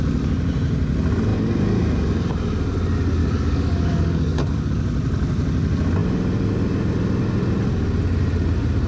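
ATV engine running at a steady speed, with one sharp click a little past halfway through.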